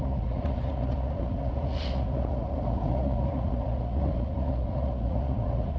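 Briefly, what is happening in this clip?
Bicycle riding on a gravel path: steady tyre noise with low wind rumble on the microphone and scattered small clicks.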